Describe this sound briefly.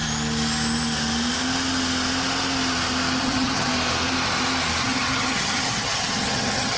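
Pro stock pulling tractor's turbocharged diesel engine at full throttle down the track.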